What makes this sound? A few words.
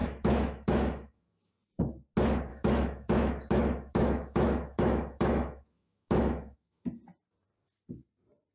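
hammer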